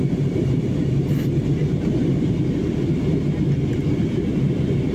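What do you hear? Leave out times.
Steady cabin noise of a jet airliner in flight: a dense, even low drone of engines and rushing air, heard from inside the cabin.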